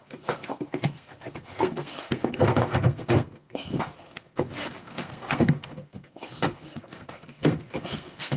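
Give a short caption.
Irregular knocks, taps and light scraping of chipboard wardrobe parts being handled and fitted, with a few sharper clicks among them.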